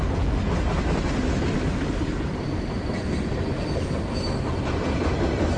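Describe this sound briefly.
Empty freight flatcars rolling past close by: a steady, loud rumble of steel wheels on rail with clickety-clack over the joints.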